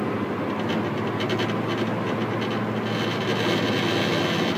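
Steady cabin noise of a Subaru Impreza hatchback at highway speed, with a low, even hum and a buzzing from the rear: a drivetrain vibration that the mechanic suspects is a U-joint on the rear propeller shaft.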